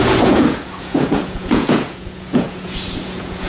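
A handful of sharp thumps and slaps on the training mat as an aikido partner is thrown down in a takedown, clustered between about a half and two and a half seconds in, over a faint steady hum.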